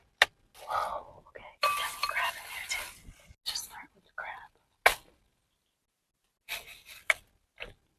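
Disposable plastic gloves and a plastic seafood-boil bag rustling and crinkling as crab legs are pulled out of the bag, with a few sharp clicks. After about five seconds it is mostly quiet, with a few short rustles and a click near the end.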